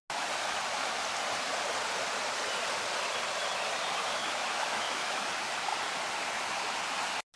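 Rushing water of a forest stream, a steady even hiss. It cuts off suddenly near the end, leaving a much quieter forest with a few faint clicks.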